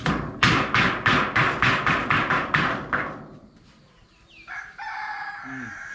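A fast, even run of about a dozen rasping strokes, about four a second, lasting roughly three seconds. Then, near the end, a rooster crows once in a long call.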